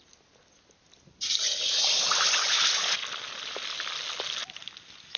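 A whole chilli-marinated fish deep-frying in hot oil: a loud sizzling hiss starts suddenly about a second in, eases to a softer sizzle about halfway through, and settles near the end into a quieter sizzle with scattered crackles and pops.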